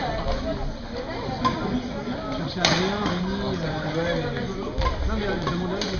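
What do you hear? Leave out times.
Echoing sports-hall ambience: indistinct background chatter with scattered sharp knocks from badminton rackets striking shuttlecocks.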